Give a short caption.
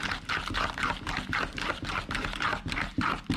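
Fork beating cream cheese and maple syrup into frosting in a mixing bowl, in rapid, even strokes against the bowl.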